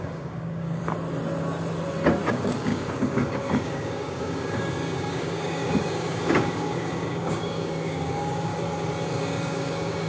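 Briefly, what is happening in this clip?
Sany SY365H hydraulic excavator's diesel engine running steadily under working load as it digs and swings through stumps and roots.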